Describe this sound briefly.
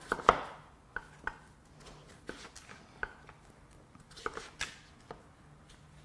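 Chef's knife slicing through raw peeled butternut squash onto a wooden chopping board: a series of irregular sharp knocks as the blade strikes the board.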